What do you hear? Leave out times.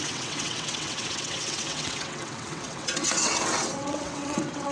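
Chicken and its cooking liquid sizzling and bubbling hard in a pot as the water boils off.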